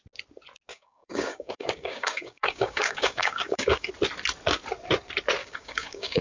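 A person chewing a mouthful of stir-fried kimchi, heard close up. A dense run of rapid mouth clicks starts about one and a half seconds in and stops abruptly near the end.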